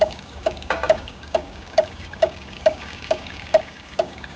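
Wooden spoon knocking against the side of a stainless steel saucepan as browning butter is stirred, an even knock about twice a second, over the sizzle and bubbling of the butter.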